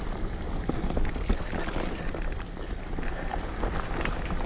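Mountain bike rolling over a dirt singletrack: tyre noise on the dirt with the bike rattling and clicking over bumps, and wind rumbling on the microphone.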